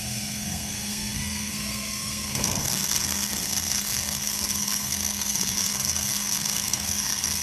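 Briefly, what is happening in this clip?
Electric arc welding on steel: over a steady low hum.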